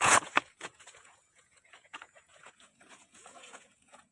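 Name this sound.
knife handling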